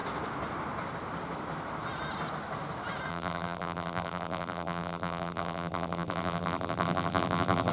Sound effects > Other mechanisms, engines, machines
Umgeni steam railway on the move from a distance to past the microphone. Captured at Gillitts station in Durban South Africa.